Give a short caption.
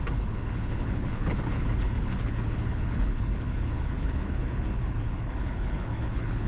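Steady driving noise of a vehicle cruising on a highway: a constant low rumble of engine and tyres on the road.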